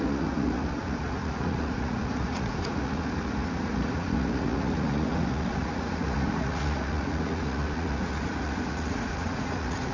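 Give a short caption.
Diesel engine of a self-loading concrete mixer truck running steadily while its drum discharges into a trailer concrete pump's hopper.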